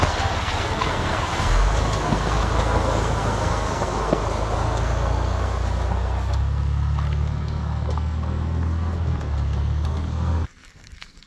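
Toyota LandCruiser four-wheel drive driving off along a gravel track: engine running and tyres on loose stones, with wind on the microphone. The sound cuts off abruptly about a second before the end.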